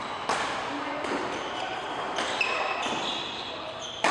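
Doubles badminton rally in a large hall: rackets strike the shuttlecock several times, about a second or more apart, and the sharpest hit comes near the end. Between the hits, court shoes give short high squeaks on the floor.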